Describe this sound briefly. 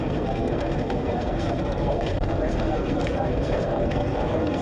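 Steady road and tyre noise of a car driving on a wet highway, heard from inside the cabin through a dashcam microphone.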